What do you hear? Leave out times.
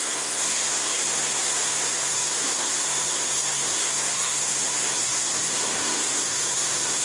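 Freshly rebuilt carbureted V8 engine running steadily on an engine run stand after its rebuild.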